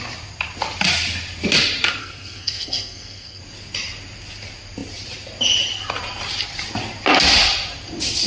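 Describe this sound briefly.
A few light knocks and taps of things handled on a table.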